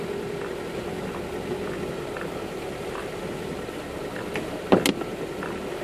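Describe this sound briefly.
Off-road 4x4 engine running steadily at low speed, heard from inside the cabin, as the vehicle crawls along a rutted muddy track.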